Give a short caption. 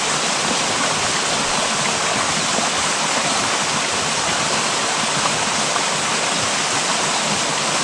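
Steady rushing of a small forest stream.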